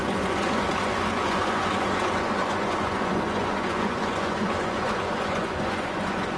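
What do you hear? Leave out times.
00 gauge model trains running past each other: a steady whirr from the locomotive motors with rapid clicking of metal wheels over the rail joints.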